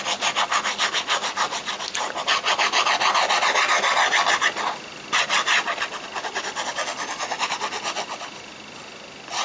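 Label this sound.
glue bottle tip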